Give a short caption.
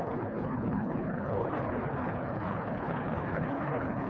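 Eurofighter Typhoon fighter jet flying a display pass, its two EJ200 turbofans making a loud, steady jet roar that holds evenly throughout.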